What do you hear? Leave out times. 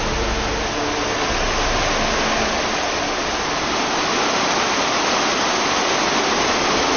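White-water rapids of the Doubs river rushing over boulders.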